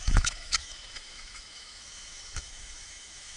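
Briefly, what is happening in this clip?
Canyon stream rushing as a steady hiss, with a few sharp knocks and bumps against rock.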